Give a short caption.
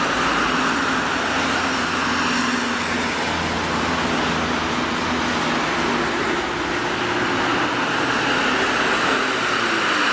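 Road traffic and passing emergency-vehicle engines on a city street.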